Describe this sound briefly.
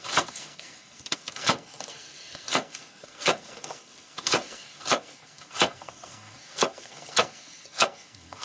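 Knife chopping carrots and celery on a plastic cutting board.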